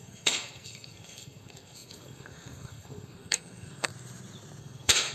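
A snake-tablet firework burning, with four short sharp cracks, the loudest about four and a half seconds in, over a low steady hum.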